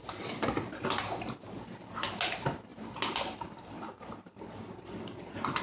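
Silicone spatula stirring and scraping soap batter in a small stainless steel cup: a string of soft, irregular clicks and scrapes, about two a second.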